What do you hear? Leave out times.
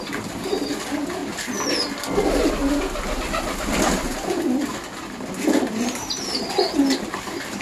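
A flock of Baku fighting pigeons cooing as they feed, with frequent sharp clicks of pecking and shuffling on the wooden loft floor. Short high chirps come and go throughout.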